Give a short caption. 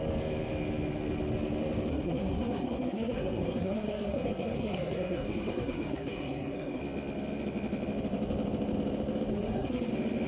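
Kawasaki KDX220 two-stroke single-cylinder dirt bike engine running at a steady riding pace on a gravel road.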